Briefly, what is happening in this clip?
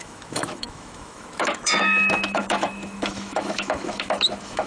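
Clicks, taps and metallic rattles of an HMV Model 102 portable gramophone's metal fittings being handled.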